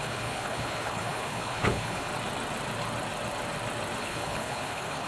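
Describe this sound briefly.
Nissan QG four-cylinder petrol engine idling.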